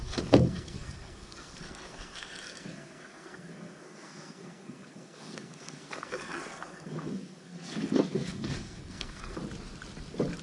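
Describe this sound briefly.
Drift boat on a river: water splashing against the hull.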